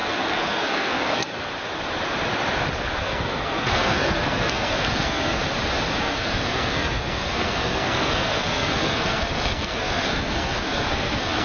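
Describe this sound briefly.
Mountain river rapids rushing over boulders: a steady, full sound of white water.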